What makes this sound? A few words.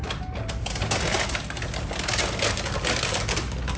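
paper bag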